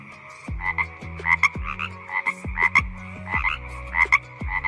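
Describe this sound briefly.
Frog croaking.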